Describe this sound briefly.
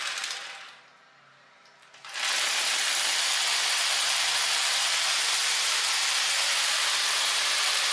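Rotary hammer with a core bit drilling into a wall.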